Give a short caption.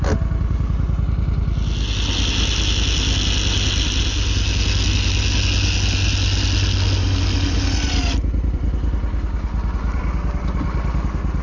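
Argo amphibious ATV's engine running steadily as the machine drives.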